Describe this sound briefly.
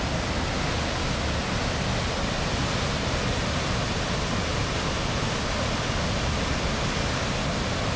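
White water of the Athabasca River rushing over Athabasca Falls and through the rock gorge: a steady, even rushing noise.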